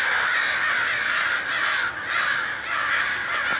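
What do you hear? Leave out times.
A large flock of crows cawing, many birds calling over one another in a steady, unbroken din.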